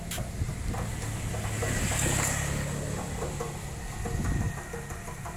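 Diesel engine of a mobile bandsaw rig idling steadily, with a brief louder swell about one and a half to two and a half seconds in, likely a passing motorbike.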